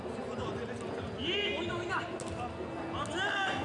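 Players shouting to each other during a five-a-side football game: two short high-pitched calls, one about one and a half seconds in and one near the end. Between the calls there are two sharp kicks of the ball, over a steady background of pitch noise.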